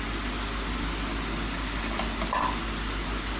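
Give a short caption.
A metal utensil tapping and scraping against a glass mixing bowl in short, irregular clinks as an egg is beaten into a flour-and-milk batter.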